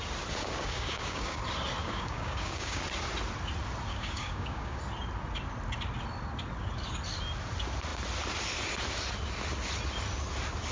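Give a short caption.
Many wild birds chattering.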